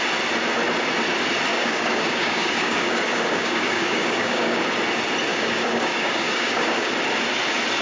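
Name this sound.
freight train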